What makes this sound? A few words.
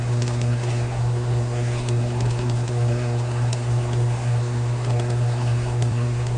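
makeup sponge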